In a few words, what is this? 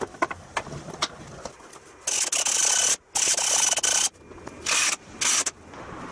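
power tool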